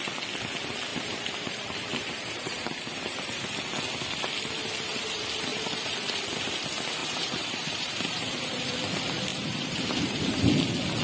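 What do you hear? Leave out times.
Heavy rain pouring steadily onto pavement, cars and puddles.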